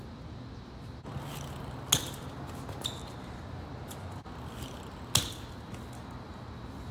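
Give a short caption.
BMX bike clattering on pavement during trick attempts: a few sharp metallic clacks, each with a short ringing tail.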